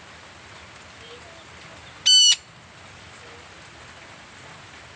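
A parrot gives one short, loud, high-pitched call about two seconds in.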